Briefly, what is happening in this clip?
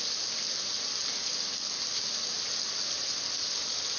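A steady jet of water spraying onto the metal lid of a gas grill, a continuous hiss of splashing water with runoff dripping down the front.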